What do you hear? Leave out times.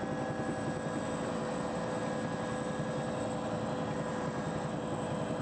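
Bell 212 helicopter in flight, its rotor and twin turbine engines running steadily, with a high, even turbine whine over the rotor noise.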